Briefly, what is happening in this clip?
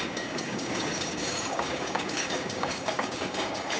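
Freight train of container wagons rolling past close by: a steady rumble of wheels on rail, broken by many irregular knocks and clanks from the wheels and wagons.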